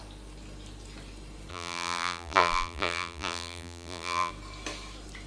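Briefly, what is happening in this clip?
A spoon scraping and knocking against a pan, scooping pie filling out into a pie dish.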